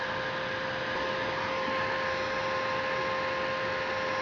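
Electric heat gun running steadily, its fan blowing hot air onto PVC pipe to soften it for flattening; an even hiss with a steady hum, and a second, higher tone joins about two seconds in.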